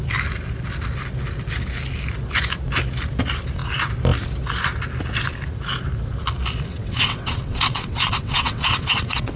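Slime loaded with small beads being squeezed and kneaded by hand, giving faint crunching crackles that come thicker and louder near the end.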